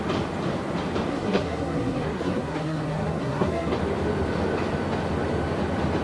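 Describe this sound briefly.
CP Rail diesel freight locomotives running, their engines giving a steady rumble.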